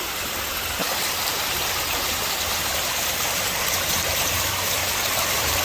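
Muddy rainwater runoff rushing over stones and gravel in a shallow flood channel: a steady rushing of water with a low rumble underneath, cutting off abruptly near the end.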